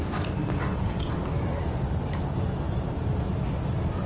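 Close-miked chewing of a mouthful of chicken manchow soup: a handful of short, sharp wet mouth clicks in the first two seconds or so, then softer chewing, over a steady low background hum.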